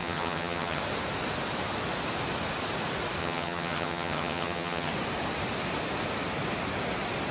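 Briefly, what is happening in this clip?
A rocky mountain creek rushing and cascading white over boulders: a steady, full rush of water.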